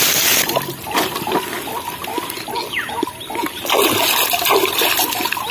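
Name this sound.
water splashing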